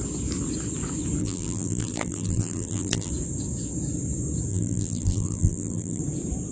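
Steady high-pitched insect drone, like crickets, over a low rumble, with a few faint ticks.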